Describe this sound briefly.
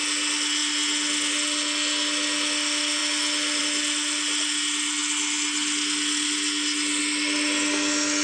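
Electric pressure washer running steadily, a constant motor hum under a wide hiss of spraying water.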